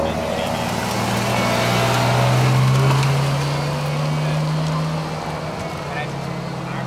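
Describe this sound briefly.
Ferrari 458 Italia's V8 engine running steadily as the car rolls past at pit-lane speed.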